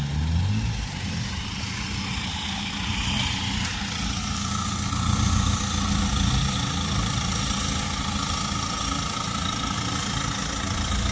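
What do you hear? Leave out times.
Mitsubishi Triton pickup's engine running at low revs as it crawls over dirt mounds.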